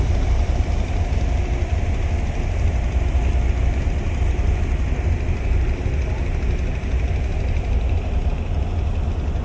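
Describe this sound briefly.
Engine running steadily with a deep, continuous low rumble.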